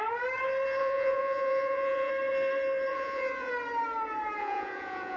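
Wailing alarm siren: its pitch rises quickly, holds steady for about three seconds, then slides slowly down toward the end.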